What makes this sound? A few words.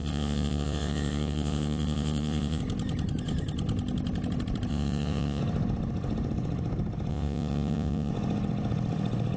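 hand tractor engine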